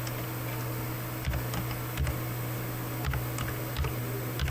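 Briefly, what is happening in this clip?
Typing on a computer keyboard: irregular keystrokes in quick runs with short pauses, over a steady low electrical hum.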